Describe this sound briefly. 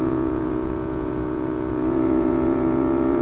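Honda Monkey's single-cylinder engine running at highway speed, its note swelling louder and easing back a few times, with wind noise on the microphone.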